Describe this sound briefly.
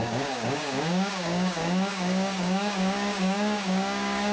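Ryobi RCS3535A two-stroke chainsaw running, its throttle blipped over and over so the revs rise and fall.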